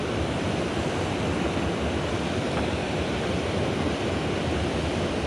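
Steady rush of flowing water from a mountain stream, an even hiss that does not change.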